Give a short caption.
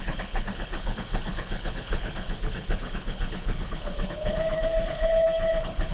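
Rebuilt Bulleid Merchant Navy Pacific 35028 Clan Line working hard up a steep 1-in-42 gradient, with a steady train of exhaust beats.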